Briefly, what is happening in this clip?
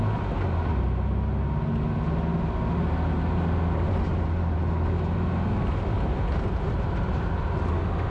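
1969 Volkswagen Baja Bug's engine heard from inside the cabin while driving off-road. It runs loud and steady, its pitch rising and falling as the revs change, over a continuous haze of road noise.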